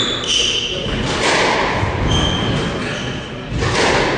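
Squash rally: sharp hits of racket and ball against the court walls, ringing in the enclosed court, the two loudest about a second and a half and four seconds in. Short high squeaks of court shoes on the wooden floor come between the hits.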